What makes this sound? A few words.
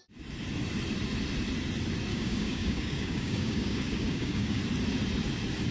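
train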